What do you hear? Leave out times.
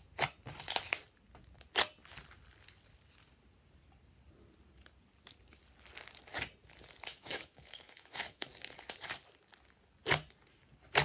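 Hands kneading, stretching and folding glossy slime, which gives irregular sticky pops and crackles as it pulls apart and presses together.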